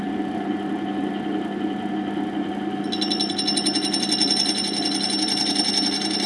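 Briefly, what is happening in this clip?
Machine spindle starting suddenly and running a diamond grinding disc with a steady hum.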